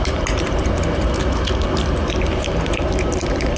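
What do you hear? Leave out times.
A piglet chewing and smacking food off a plastic spoon.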